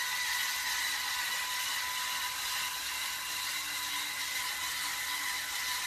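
Electric motor of an automatic self-cleaning litter box running steadily as its rake sweeps through the litter, a constant whirring whine.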